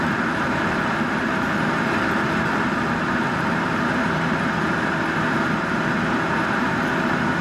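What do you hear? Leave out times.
Single-engine light aircraft's piston engine and propeller droning steadily in cruise, heard from inside the cabin, with rushing airflow.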